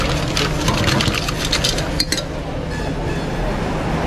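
Busy restaurant kitchen noise: a steady low roar with clinks and clatter of metal utensils against steel pans, thickest in the first couple of seconds.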